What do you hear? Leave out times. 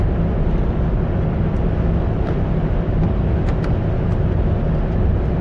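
Steady background din of an underground car park: an even low rumble and hum that does not change.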